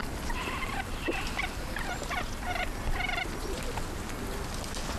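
A flock of chickens clucking while pecking at grain, with several short trilled calls spread through the middle and a few sharp clicks.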